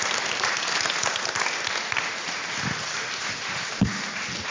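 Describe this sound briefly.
Audience applauding.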